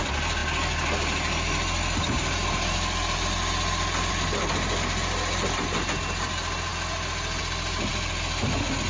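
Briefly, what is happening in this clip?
Automated side-loader garbage truck working its lifting arm on a wheelie bin: the engine runs hard for the hydraulics, with several sharp clunks and knocks as the bin is handled.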